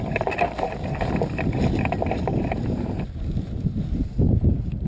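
Wind buffeting the glider-mounted microphone, mixed with crackling rustles and knocks from the hang glider and harness being handled. About three seconds in, the sound drops abruptly to quieter, lower rustling and rumble.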